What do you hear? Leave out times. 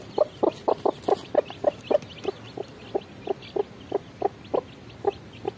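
Domestic chickens clucking.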